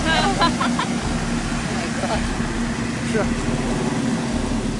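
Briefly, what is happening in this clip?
A steady low engine drone under faint crowd chatter.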